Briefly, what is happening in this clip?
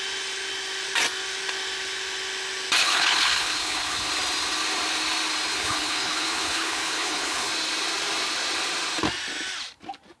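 DeWalt cordless drill boring a hole through a plastic water butt.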